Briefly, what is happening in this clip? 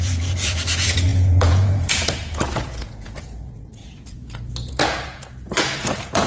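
Sandpaper rubbed by hand over a scooter's metal wheel rim.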